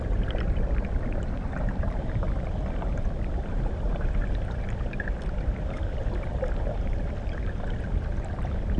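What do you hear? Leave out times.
Steady rushing and bubbling of stream water, picked up by a microphone at or just under the surface, with small pops and ticks throughout.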